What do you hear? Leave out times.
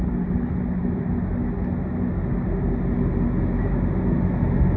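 GO Transit bilevel passenger coaches rolling slowly past on the rails.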